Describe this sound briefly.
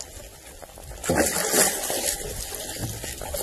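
Water splashing and spraying against a small boat as a hooked tuna is hauled up on a handline and thrashes at the surface.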